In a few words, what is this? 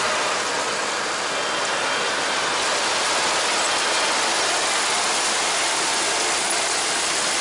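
combine harvester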